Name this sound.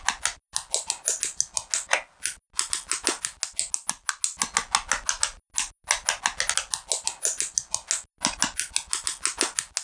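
LEGO bricks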